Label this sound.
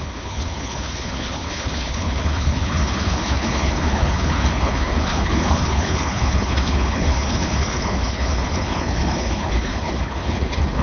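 tram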